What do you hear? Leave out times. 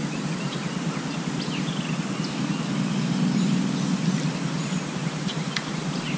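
Lakeside ambience: birds chirping faintly here and there.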